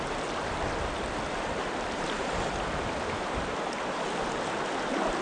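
Steady rush of a shallow river riffle flowing around a wading angler.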